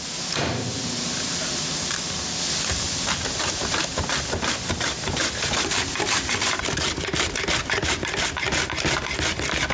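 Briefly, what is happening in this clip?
Red onion being sliced on a mandoline slicer.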